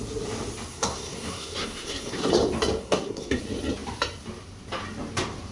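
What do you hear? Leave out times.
Steel ladle scraping and clanking against an iron wok as fried rice is stirred and tossed, with the rice sizzling in the hot wok. Irregular clinks come over the steady hiss of a gas wok burner.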